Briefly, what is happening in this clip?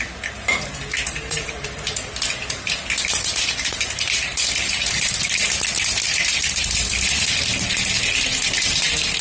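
Mustard seeds spluttering in hot coconut oil in an aluminium kadai.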